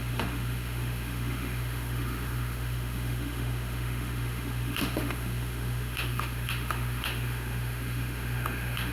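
Plastic push-buttons on the front of a Raynic clock radio clicking as they are pressed: about eight sharp clicks starting about halfway through, over a steady low hum.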